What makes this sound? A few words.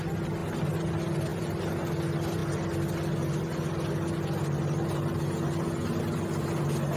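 boat engine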